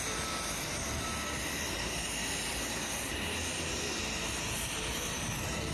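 Steady low roar of aircraft-carrier deck ambience: wind and machinery noise with no distinct events.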